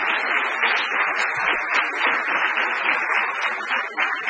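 Audience applauding at the end of a talk, a steady patter of many hands clapping that thins out to scattered claps near the end.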